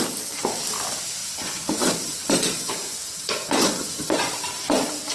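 Rice with sausage and carrots sizzling in a metal pot while being stirred, the utensil scraping and knocking against the pot about twice a second, irregularly.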